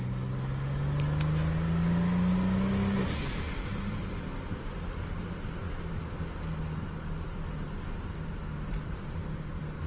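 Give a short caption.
Turbocharged 3800 V6 heard from inside the car's cabin.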